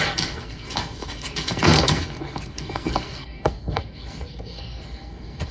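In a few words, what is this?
plastic bag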